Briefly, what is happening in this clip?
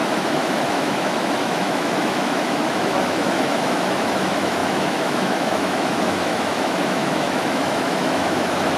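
Whitewater rapids of the Dosewallips River rushing over rocks in a steady, even roar.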